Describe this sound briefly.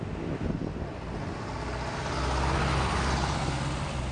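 Road traffic: cars and trucks driving past close by, a steady engine and tyre rumble.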